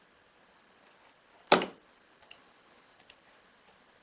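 Clicking at a computer as the screen is navigated: one sharp click a little under two seconds in, then four fainter clicks in two quick pairs.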